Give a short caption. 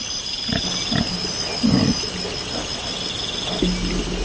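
Wild boar sow and piglets grunting and snuffling in short scattered bursts as they forage, sped up fourfold, over a steady background of night insects chirping in repeated pulses.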